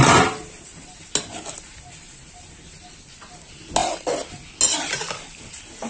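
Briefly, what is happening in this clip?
A spatula stirring and scraping a simmering curry in an iron wok, with about six scrapes and clanks against the pan.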